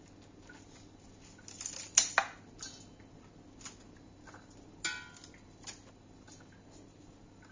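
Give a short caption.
Scattered knocks and clinks as shallots and garlic cloves are handled and dropped into a stainless steel chopper bowl. About a dozen irregular knocks over a faint steady hum; the grinder's motor is not running.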